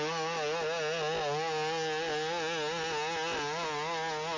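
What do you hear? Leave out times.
Boston Dynamics BigDog quadruped robot's two-stroke engine running continuously, its pitch wavering as the hydraulically driven legs take each step.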